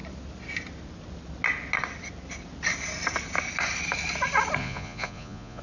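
Small wooden dollhouse furniture handled and set down on a hard stone floor: a few light knocks about one and a half seconds in, then a stretch of scuffing and tapping with one sharper knock in the middle.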